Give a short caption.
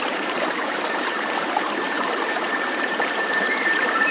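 Shallow river water running steadily over stones and boulders.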